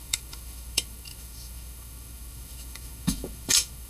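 Freshly reassembled RMOR Squirrel titanium flipper knife being worked in: a couple of faint clicks from handling the closed knife, then near the end one sharp, loud snap as the blade flips open and locks.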